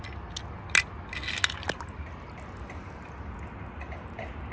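A few small clicks and taps of die-cast toy cars being handled: a sharp tap about a second in, a short cluster just after, then fainter ticks.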